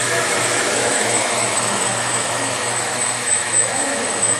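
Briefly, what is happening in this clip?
HK 550 mm quadcopter's four 750Kv brushless motors spinning 12x6 APC propellers in a low hover, a steady multi-tone whir whose pitch rises and falls as the flight controller adjusts motor speed.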